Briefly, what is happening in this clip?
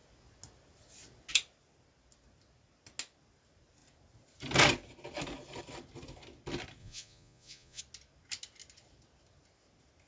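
Plastic LEGO bricks being handled and pressed together: scattered sharp clicks.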